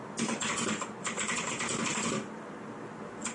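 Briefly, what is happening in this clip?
Fast typing on a mechanical keyboard.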